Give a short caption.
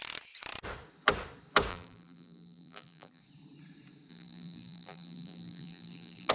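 Hammer blows knocking out an anchor-bolt notch in the bottom plate of a wooden floor truss, where the notch falls on a metal gang-nail plate. A quick irregular run of knocks comes first.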